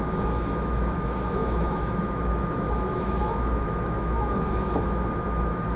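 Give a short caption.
Running noise heard inside an E217 series electric commuter train's motor car at steady speed: a continuous rumble of wheels on rail under one steady high tone that holds its pitch.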